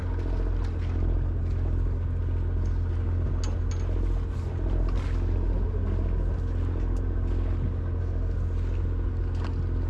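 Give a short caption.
Party fishing boat's engine running with a steady low drone. A few light clicks and taps are scattered through it.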